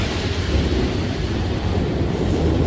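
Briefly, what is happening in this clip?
Metro train pulling out of the station.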